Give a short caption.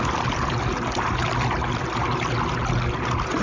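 Water rushing and trickling along the hull of a kayak under way, pulled by its front-mounted electric trolling motors. A steady hum runs underneath.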